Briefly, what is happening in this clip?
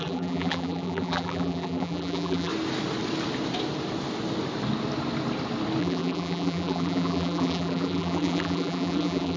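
Chicken deep-frying in oil in a cast-iron cauldron: a continuous sizzle that swells and eases, over a steady hum.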